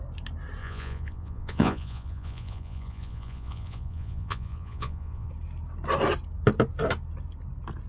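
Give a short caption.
A person chewing rice and side dishes, with light clicks of metal chopsticks and a spoon against bowls and containers.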